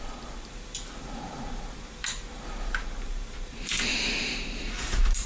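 Computer keyboard keys and mouse buttons clicking: about half a dozen separate sharp clicks, roughly a second apart, two in quick succession near the end.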